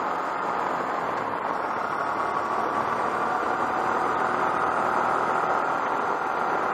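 Motorcycle riding along at a steady speed: a continuous rush of wind noise mixed with engine and tyre noise, even throughout.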